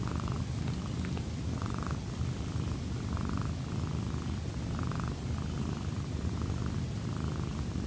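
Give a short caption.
Domestic cat purring steadily close up.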